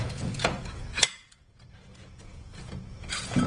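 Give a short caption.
Hand tools knocking and scraping on the metal of a golf cart's driven clutch, in irregular clanks, clicks and rattles, with a short pause late on.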